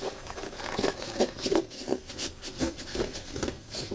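Cardboard being cut and handled: an irregular run of crackling, scraping strokes that gets louder about a second in.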